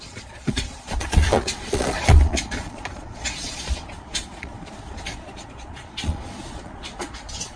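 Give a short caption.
Belongings being handled and moved around in a storage unit: scattered knocks, clatter and rustling.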